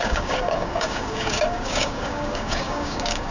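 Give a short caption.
Street food stall background: a low steady hum of surroundings with scattered sharp clicks and clinks of kitchen utensils and containers.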